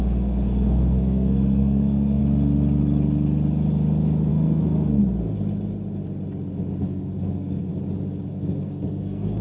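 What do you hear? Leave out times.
1992 Jeep Cherokee XJ's 4.0-litre inline-six, straight-piped from the catalytic converter back, heard from inside the cab with the front windows down.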